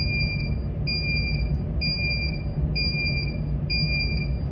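Heat press timer alarm beeping: a short, high-pitched beep about once a second, five times in a row, signalling that the pressing time is up. A steady low hum runs underneath.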